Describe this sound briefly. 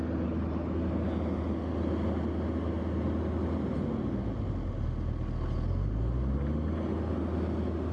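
John Deere 50G compact excavator's diesel engine running steadily while the machine is worked.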